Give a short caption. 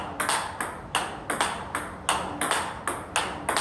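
Table tennis rally.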